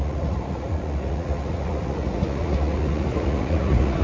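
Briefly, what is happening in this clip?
A Northern Ireland Railways CAF diesel multiple unit approaches and runs past along the platform. The engine hum and rumble of the wheels on the rails grow steadily louder as it nears.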